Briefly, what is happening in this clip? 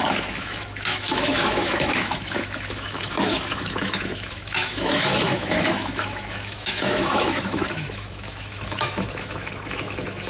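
Water being poured into a large aluminium pot of browned mutton curry, splashing into the hot meat and masala to make the gravy, with a slotted spoon scraping and stirring.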